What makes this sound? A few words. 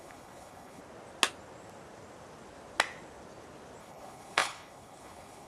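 hand clap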